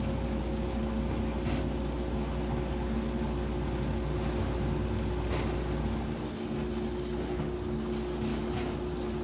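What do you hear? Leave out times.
Exeter Engineering AccuVision 360 potato grader running: its roller conveyor gives a steady mechanical hum with several held tones. A few faint clicks are scattered through it.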